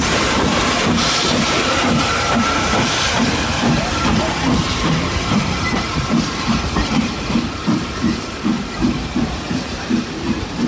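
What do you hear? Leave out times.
Hunslet Austerity 0-6-0 saddle tank No. 3193 pulling away with a passenger train.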